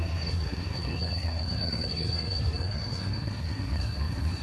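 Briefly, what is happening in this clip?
Freight train of covered hoppers and gondolas rolling past: a steady low rumble of wheels on rail.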